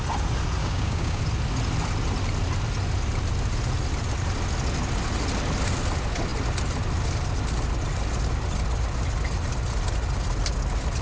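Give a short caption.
Light single-engine plane's piston engine and propeller running, heard from inside the cockpit as it rolls along the runway.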